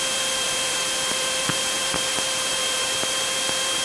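Steady electrical hiss with a faint, even high whine in several steady tones: the noise floor of an aircraft intercom audio feed between transmissions. A few faint ticks come through it.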